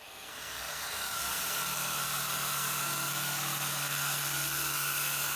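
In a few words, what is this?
belt grinder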